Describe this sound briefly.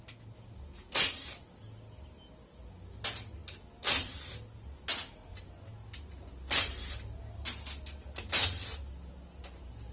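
Cordless impact wrench run in about two dozen short bursts, spaced irregularly, as it loosens and spins out bolts on a Ford AOD/4R70W automatic transmission case during teardown.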